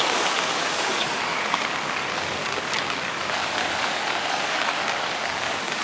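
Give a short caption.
Heavy rain falling steadily: a dense, even hiss of drops on wet ground and water, with faint scattered drip ticks.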